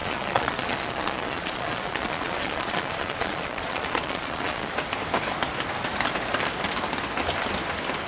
Soundscapes > Other
Rain under Roof ZoomF3 RodeNTG5 32bitFloat 250423 003 Tr2
Recording of Rain that drops on a plastic foil - very distinctive noise. Record under a glass roof. Zoom F3 Rode NTG5